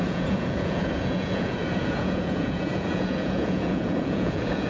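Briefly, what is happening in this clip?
Freight train rolling past, its hopper, tank and box cars clattering steadily with the clickety-clack of wheels over the rails.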